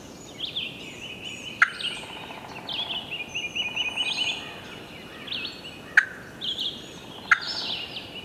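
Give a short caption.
Wild turkey yelping.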